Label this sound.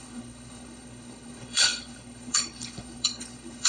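cutlery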